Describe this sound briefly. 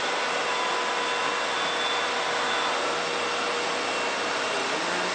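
Toshiba TUE-15 CNC vertical boring mill running under power.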